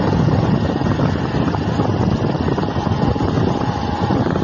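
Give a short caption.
Motorcycle engine running as the bike is ridden along a rough road.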